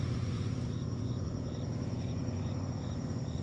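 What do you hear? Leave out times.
A steel vacuum thermos being handled: coffee poured into its cup lid, with a few small clicks and clinks of the lid and cup. All of it sits over a steady low mechanical hum that is the loudest sound throughout.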